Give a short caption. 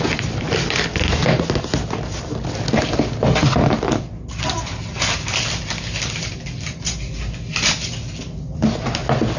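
Packing materials being handled: paper and plastic crinkling and rustling, with scattered knocks and taps from items set down on the table.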